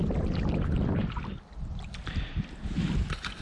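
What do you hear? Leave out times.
A canoe under way.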